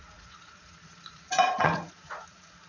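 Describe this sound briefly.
Fish steaks in spice paste sizzling gently in mustard oil in a pan, with faint scattered crackles.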